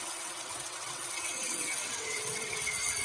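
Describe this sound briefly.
Handheld angle grinder running its disc against a steel pipe: a steady motor whine with a hiss of metal abrasion.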